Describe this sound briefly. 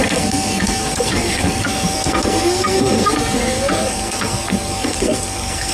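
Electric fishing reel winding in line from deep water with a steady whine, over scattered clicks and light water splashing.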